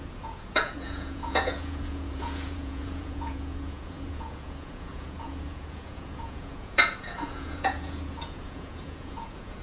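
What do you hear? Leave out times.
A large kitchen knife clinking against a ceramic plate a few times as a cake is sliced, in sharp short clinks.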